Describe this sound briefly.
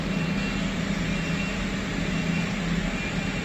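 Diesel engine of a small bus running steadily at low revs as it creeps through deep mud ruts.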